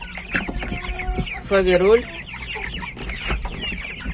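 A flock of young chickens of mixed breeds (Mechelen cuckoo, Faverolles, Bresse Gauloise, Borkovska Barvysta) peeping and clucking while feeding, many short high calls overlapping without a break.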